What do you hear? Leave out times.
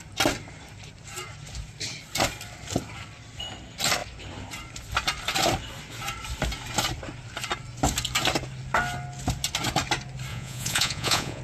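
About fifteen sharp knocks and clinks at irregular intervals, like hard objects being handled and set down.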